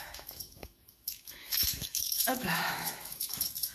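Rustling and a few light clicks of things being handled, with a short noisy scuffle a little after halfway.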